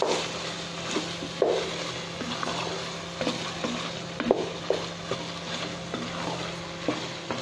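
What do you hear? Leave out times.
A spatula stirring chopped chicken intestines in a stainless steel pot.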